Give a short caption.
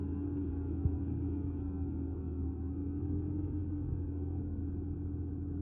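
Diesel farm tractor engine running steadily while working a rotary tiller, with a constant low hum and a steady droning tone. It grows gradually quieter as the tractor moves away.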